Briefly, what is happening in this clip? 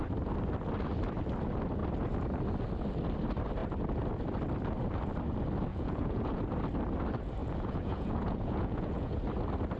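Wind rushing steadily over the microphone of a camera on a road bicycle riding at about 38 km/h.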